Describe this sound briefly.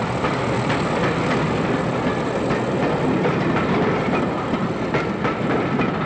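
Diesel train working under power.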